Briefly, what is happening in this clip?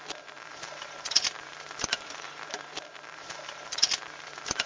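Small electric motor driving the wooden stick linkage of a pencil drawing machine.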